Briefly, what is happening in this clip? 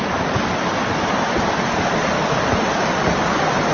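Rushing water of a small rocky creek running over stones and little cascades.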